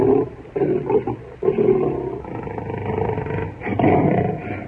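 Male lion roaring in a series of calls about a second apart.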